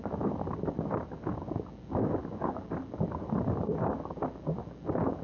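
Rapid, irregular knocking and clattering, muffled and dull, several hits a second, with no clear rhythm.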